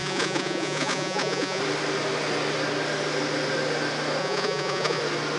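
Forrest Model 989 dust collection system's vacuum motor running steadily: an even rushing noise with a low, constant hum underneath.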